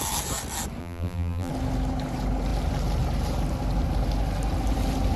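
Boat engine running steadily under wind and sea noise, with a steady hum coming in about one and a half seconds in. A short gust of wind hits the microphone in the first second.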